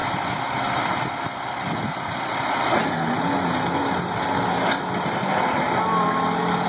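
Flatbed tow truck's engine idling steadily.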